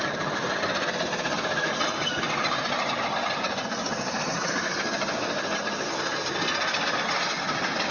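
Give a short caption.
Crawler bulldozer driving, its diesel engine running under load with the clanking rattle of its steel tracks.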